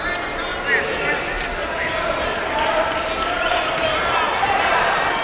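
Arena crowd murmur: many spectators talking at once, a steady, fairly quiet hubbub during a stop in play at the free-throw line.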